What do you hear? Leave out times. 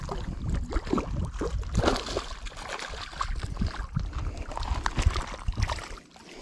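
Hooked northern pike splashing and thrashing at the surface as it is reeled in to the shoreline.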